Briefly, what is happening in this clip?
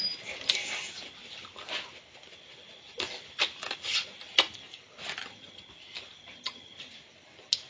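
Close-up mouth sounds of eating crab: sucking and chewing meat from a crab leg, with irregular wet clicks and smacks.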